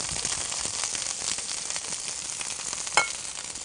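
Sliced onions frying in grapeseed oil in a hot pan, a steady sizzle with fine crackling, and a single clink about three seconds in.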